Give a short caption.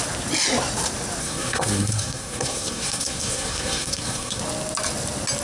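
Fish-cake patties frying in shallow oil on a flat griddle, sizzling steadily, with frequent sharp clicks and taps of a wooden spatula and a metal hand press against the pan.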